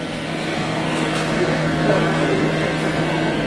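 Steady machinery hum: a constant low drone with a fainter high whine over it, and a few faint ticks about a second in.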